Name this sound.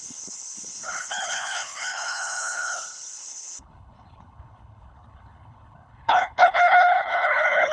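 rooster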